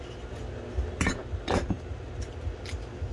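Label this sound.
metal tools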